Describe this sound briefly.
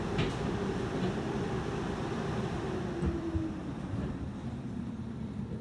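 Streetcar running, heard from inside the car.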